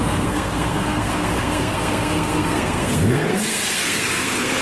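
Chevrolet Corvette C6's V8 running loudly at low speed, with a quick rev about three seconds in that rises in pitch and then holds.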